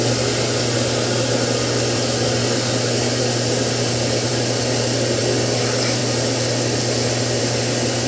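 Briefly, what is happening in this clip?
Steady mechanical hum: a constant low drone with an even hiss over it.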